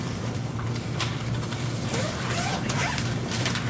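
Room tone in a hall: a steady low hum, with scattered faint rustles and clicks.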